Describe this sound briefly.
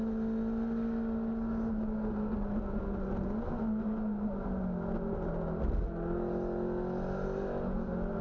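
Race car engine heard from inside the stripped, roll-caged cabin at racing speed, revs rising and falling through the corners.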